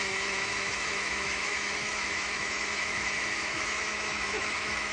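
Blender running steadily at one speed, puréeing the tomato salsa for chiles rellenos.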